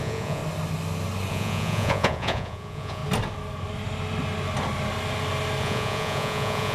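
Hitachi Zaxis 350 hydraulic excavator's diesel engine running steadily under load as the machine swings and digs into coal, with two sharp clanks about two and three seconds in.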